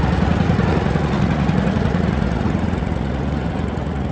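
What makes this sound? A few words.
car engine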